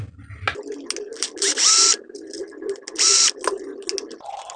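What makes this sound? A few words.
cordless drill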